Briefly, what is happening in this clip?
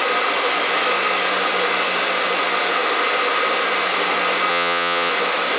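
Steady hiss with a faint low hum: background room noise, with no distinct event.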